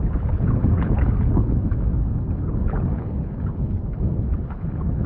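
Wind buffeting the microphone in a steady low rumble, with scattered faint ticks over it.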